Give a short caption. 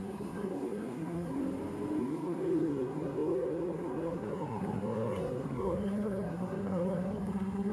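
Isuzu Erga Mio city bus's diesel engine heard from inside the bus as it pulls away.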